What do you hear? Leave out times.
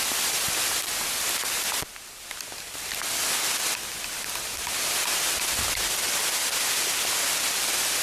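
Steady rain falling on foliage, a dense hiss with scattered sharp ticks of single drops.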